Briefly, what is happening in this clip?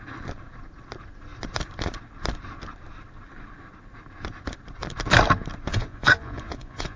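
Mountain bike descending a rough, wet forest trail, picked up by a bike-mounted action camera: a constant clatter and rattle of chain and bike over stones and roots.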